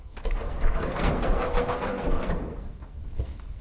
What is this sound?
Sound effects > Objects / House appliances
Garage door open
Opening a metal garage door. Recorded with Zoom H1.
garage-door, opening, Dare2025-06A, open, metal-door